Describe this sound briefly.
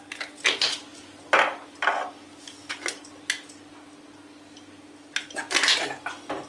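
Glass spice jars and their lids being handled: short bursts of clicks, clinks and knocks as jars are opened, shaken over a bowl and set down on a stone countertop. A faint steady hum runs underneath.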